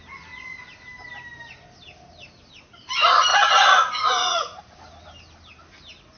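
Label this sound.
rooster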